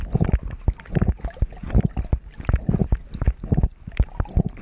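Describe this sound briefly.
Pool water sloshing and gurgling around a camera strapped to a swimming dog, with rapid, uneven knocks as the dog paddles and the camera dips in and out of the surface.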